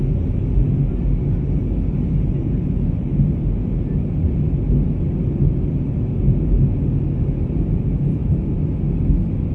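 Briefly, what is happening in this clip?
Steady low rumble of a jet airliner's engines and rushing air, heard inside the passenger cabin as the plane descends.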